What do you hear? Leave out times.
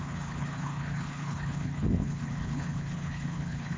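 Small engine powering the hydraulic grabber crane of a forestry timber trailer, running steadily.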